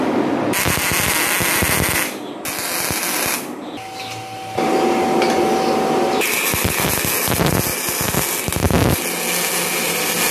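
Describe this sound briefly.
MIG welder arc running on steel in two bursts.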